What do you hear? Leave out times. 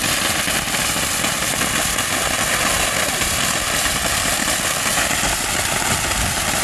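A ground fountain firework ('Tiger' cracker) burning.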